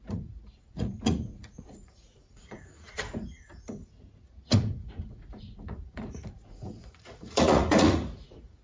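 Hands handling wires and plastic connectors in an inverter's metal wiring compartment: scattered small knocks, clicks and rustles. Two louder, rasping bursts come close together about seven and a half seconds in.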